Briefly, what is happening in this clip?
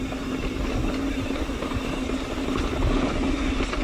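A mountain bike riding along a trail.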